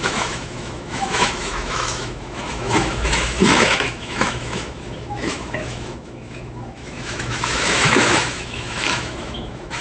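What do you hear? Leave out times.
Clear plastic packaging crinkling and rustling in irregular bursts as it is handled and pulled off a new backpack.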